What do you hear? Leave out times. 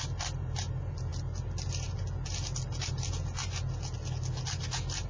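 A 4x4x4 speed cube being turned rapidly by hand: its plastic layers give off quick irregular flurries of sharp clicks and clacks, with short lulls between flurries, over a steady low hum.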